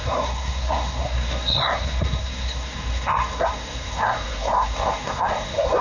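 Dogs barking, faint, in short irregular barks that come a couple of times a second, with one brief high chirp about one and a half seconds in.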